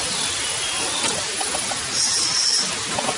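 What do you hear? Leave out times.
Scale RC crawler's electric drive running as it crawls through a shallow stream, water splashing around its tyres.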